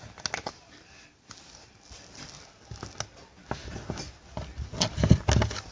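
Cat pawing at a plastic stick poked under furniture: scattered taps, scratches and scuffles on the carpet, turning into heavier thumps and rustling about five seconds in.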